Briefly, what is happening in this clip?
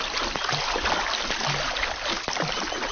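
River water rushing steadily, with many small splashes throughout.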